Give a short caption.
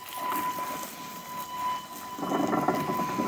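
Wheelchair drive motors of a radio-controlled electric mower running under brushed motor controllers, giving a steady high whine.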